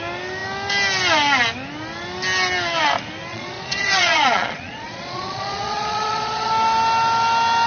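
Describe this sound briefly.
Corded electric power tool working wood.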